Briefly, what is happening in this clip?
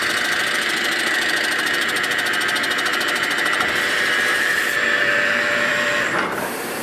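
CNC mill's boring bar cutting the cylinder bores of an aluminum Lotus 910 engine block, a steady high squeal from the cut during preliminary boring for oversize liners.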